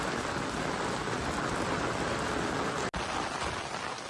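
Heavy rain pouring down onto a paved road, a steady hiss of rain hitting the surface. It drops out for an instant about three seconds in, then carries on.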